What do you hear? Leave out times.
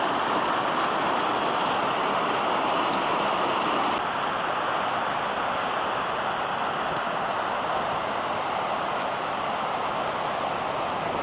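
The Afon Artro in spate after heavy rain, white water rushing loudly and steadily over rocky falls.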